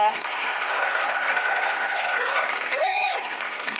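Studio audience applauding, with a few voices calling out over the clapping, one rising and falling about three seconds in.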